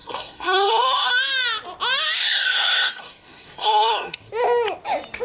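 A baby squealing with laughter: two long, high-pitched squeals, each about a second, then a few shorter ones near the end.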